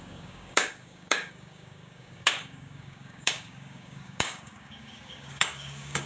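A machete blade striking the hard shell of a husked coconut, about seven sharp knocks at uneven intervals, cracking the shell open.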